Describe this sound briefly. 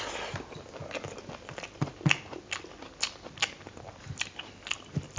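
Close-miked chewing and lip smacking of chicken curry and rice, with frequent sharp wet mouth clicks.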